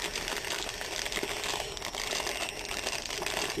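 Irregular rustling and crinkling with many small clicks: items from the unboxing being handled close to the microphone.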